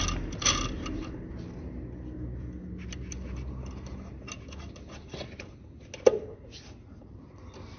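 A metal wrench clicking and scraping against the high-pressure fuel line nut on a Siemens diesel injector as the line is undone. There are two sharp clicks near the start and a louder metallic clack with a short ring about five and a half seconds in.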